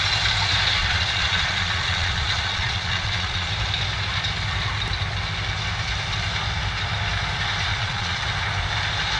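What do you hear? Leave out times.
Claas Lexion 770 combine harvester cutting maize: a steady drone of engine and threshing machinery, even in level throughout.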